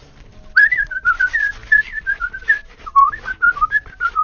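A person whistling a wandering tune, starting about half a second in, over a run of short scratchy strokes.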